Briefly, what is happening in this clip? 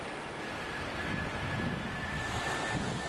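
Boeing 747-400 on final approach: the jet engines' steady rushing roar grows louder through the passage.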